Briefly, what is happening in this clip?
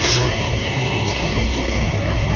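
Optimus 111 pressure stove's burner running steadily, a constant even rush of noise with no change in level.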